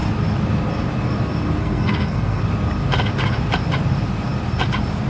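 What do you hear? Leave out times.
A steady low engine hum in the background, with scattered light clicks and rustles.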